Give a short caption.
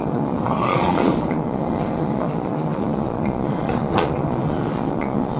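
Eating from a small bowl with chopsticks: utensils clicking against the bowl and dishes.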